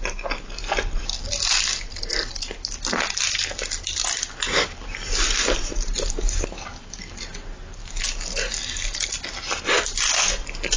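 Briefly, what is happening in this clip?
Close-miked eating of a large burrito.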